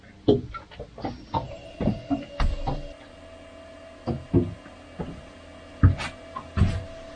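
Scattered knocks and low thumps of a person moving about inside a small boat's cabin, at irregular intervals, with a faint steady hum setting in about one and a half seconds in.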